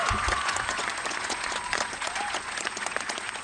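A crowd of graduates and audience applauding, many hands clapping together. A few voices call out over the clapping in the first half, and the applause slowly dies down.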